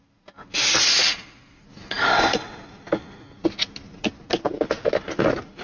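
A cardboard box of coloured pencils being handled: two short rubbing slides of hand and cardboard, then a run of light clicks and taps as the box is tilted and lifted.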